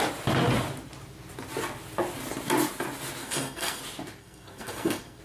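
A small steel pistol safe being slid out of its cardboard box and set down on a tabletop. A cluster of knocks and scraping comes just after the start and is the loudest, followed by several lighter knocks and rubs as the safe and packaging are handled.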